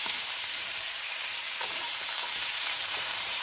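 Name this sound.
frying food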